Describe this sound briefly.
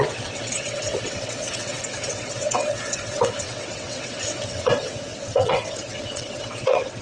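Wooden spoon stirring diced chicken frying in oil in a nonstick skillet: irregular knocks and scrapes of the spoon against the pan over a low, steady sizzle, with a faint steady hum underneath.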